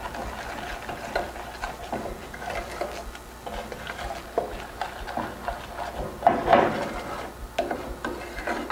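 Wooden spoon stirring playdough mixture in a stainless steel saucepan, scraping and knocking irregularly against the bottom and sides of the pot, with a louder run of scrapes about six and a half seconds in.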